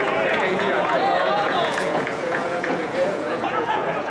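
Several voices shouting and calling over one another on and around an amateur football pitch, with a few short sharp knocks among them about halfway through.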